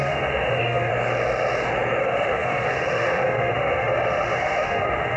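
Icom IC-703 HF transceiver's speaker hissing with steady band noise (static) as its tuning dial is turned across the 20-meter band in USB, with no station coming through; a faint short rising whistle sounds about half a second in.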